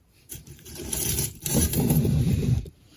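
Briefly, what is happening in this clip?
Tangled jewelry being handled and pulled apart by hand: chunky metal chain links and beaded strands rattling against each other and scraping on the tabletop.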